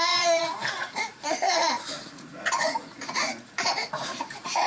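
Baby of about seven months laughing in short repeated bursts, opening with a long wavering high squeal.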